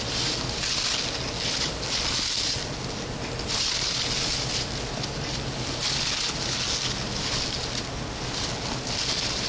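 A macaw's wings, tail and feet rustling and scuffing against a cloth blanket in irregular bursts every second or two, as it rocks on the blanket in a male mating display.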